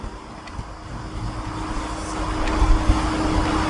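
Low rumbling noise that grows steadily louder over a few seconds, under a faint steady hum.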